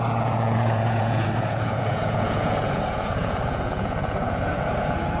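Eurocopter AS532UL Cougar (Super Puma) military helicopter flying away after a touch-and-go: the fast, steady beat of its main rotor over the whine of its twin turboshaft engines. The low hum under the rotor beat fades about halfway through as the helicopter draws away.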